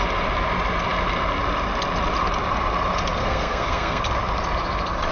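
A small battery-powered ride-on vehicle running along rough, cracked pavement: heavy wind and tyre rumble, a steady high whine from the electric drive, and light ticks of grit under the tyres.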